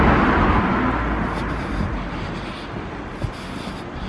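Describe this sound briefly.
A motor vehicle passing by on the street.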